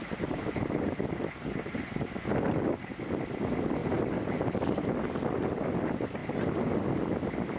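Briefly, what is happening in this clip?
Steady rush of a fast glacial river mixed with a vehicle engine running, most likely the Nissan Patrol's, with wind buffeting the microphone.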